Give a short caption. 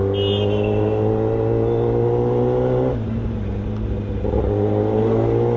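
Kawasaki ZX-10R's inline-four engine pulling as the bike accelerates.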